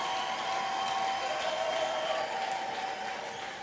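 A congregation clapping and applauding, with a few faint steady tones held beneath it that fade out about three seconds in.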